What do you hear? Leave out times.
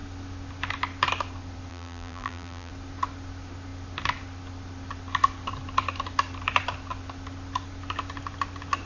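Typing on a computer keyboard: irregular runs of keystrokes with short pauses, over a steady low hum.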